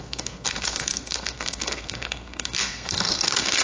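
Foil wrapper of a trading-card pack crinkling in irregular bursts as gloved hands handle it.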